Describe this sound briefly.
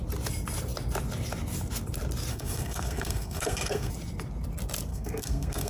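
Plastic electrical connectors and wires of a Power Commander V harness being handled and pushed together at a motorcycle's crank position sensor and fuel injector plugs. Faint scattered sharp clicks over light rustling.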